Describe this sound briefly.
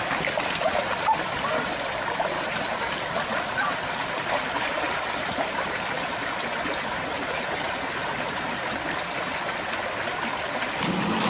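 Shallow rocky stream flowing.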